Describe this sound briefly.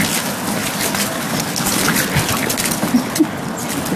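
Norfolk terrier and French bulldog puppies play-wrestling.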